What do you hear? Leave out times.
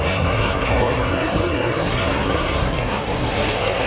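Boeing 777-300ER's GE90 jet engines running at approach power as the airliner comes in to land. The roar builds.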